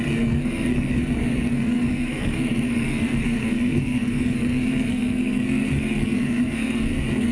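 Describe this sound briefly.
Mercury engines of a Motion 43GT catamaran running steadily at high cruising speed: a loud, constant engine drone with wind and water rushing past.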